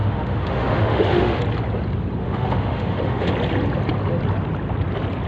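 Shallow seawater lapping and sloshing close by, over a steady low rumble, with a few small splashes about three and a half seconds in and faint distant voices.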